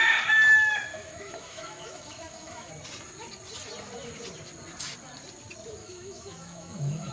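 A rooster crows once, a single call of about a second shortly after the start, followed by quiet outdoor background.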